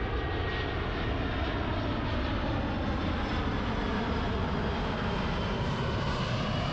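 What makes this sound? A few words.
jet airliner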